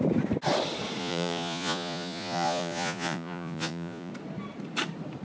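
Outdoor background noise: a steady hiss, with a few short sharp clicks scattered through it.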